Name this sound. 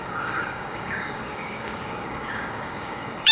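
birds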